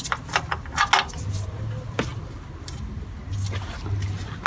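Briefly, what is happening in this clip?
Socket ratchet clicking and metal tools clinking while a very tight 19 mm sump plug is worked loose.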